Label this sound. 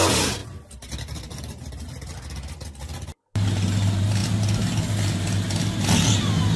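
car engine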